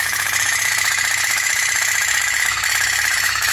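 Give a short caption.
Toy pop-pop steam boat running.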